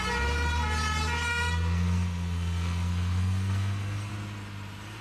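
Fire engine's two-tone horns alternating between a high and a low note, stopping about two seconds in, over the low rumble of its engine, which carries on and fades away.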